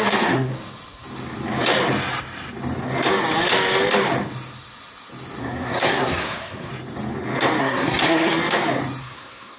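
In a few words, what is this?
tractor engine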